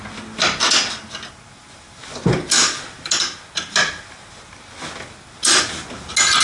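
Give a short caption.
Irregular sharp metal clinks and clicks of a wrench and vise-grip locking pliers working the oil drain nut and drain pipe on a snowblower engine, loosening the nut to drain the oil.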